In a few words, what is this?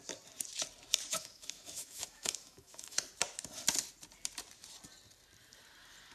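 packaging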